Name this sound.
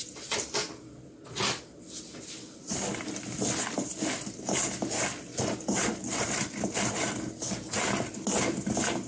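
knife chopping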